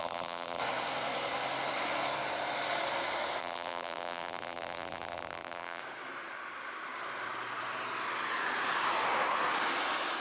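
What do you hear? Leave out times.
City bus pulling away from a stop.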